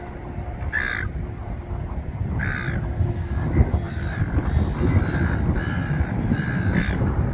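Raven cawing: two single harsh caws, then a run of four or five caws about four and a half seconds in, over a low rumbling background noise.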